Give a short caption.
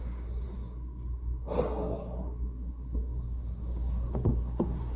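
A body rolling over a foam roller on carpet, with about half a dozen sharp pops of joints cracking.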